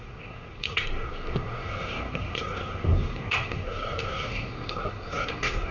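Close-up eating sounds: soft chewing and mouth noises with a handful of short sharp clicks and smacks as a piece of food is pulled apart by hand and eaten.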